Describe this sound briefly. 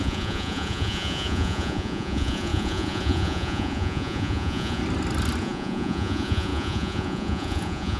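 Diesel farm tractor engines running steadily under load.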